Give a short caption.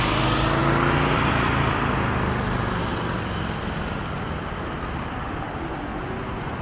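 Steady road traffic.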